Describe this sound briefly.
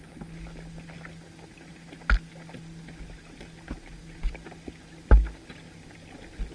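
Underwater sound heard through a GoPro's waterproof housing on a chum pot.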